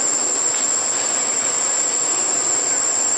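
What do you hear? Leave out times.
Steady, high-pitched drone of an insect chorus, one unbroken shrill tone, with a few faint clicks and taps.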